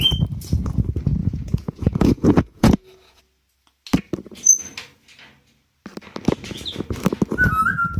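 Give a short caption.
African grey parrot working at the phone taped to the aviary wall with its beak and feet.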